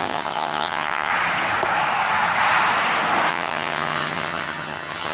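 A car driving past, its road noise swelling over the first few seconds and then fading away. A single sharp click about two seconds in.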